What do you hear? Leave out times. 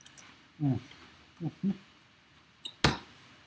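Biting into and chewing a crisp corn tortilla chip topped with ceviche.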